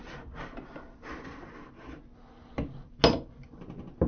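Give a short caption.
A board being slid between a woodworking vise's oak jaws and clamped, the vise's metal sliding handle bar turned by hand.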